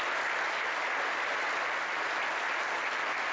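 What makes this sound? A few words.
applause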